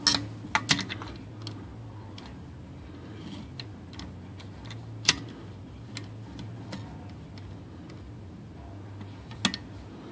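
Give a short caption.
Irregular metallic clicks and taps of a small screwdriver and fingers working at the screws and parts of a typewriter's carriage rack.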